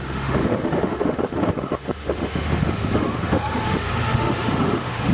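Speedboat running at speed while towing an inflatable ring, with wind buffeting the microphone and water rushing past. A thin, wavering high tone runs over the noise through the middle.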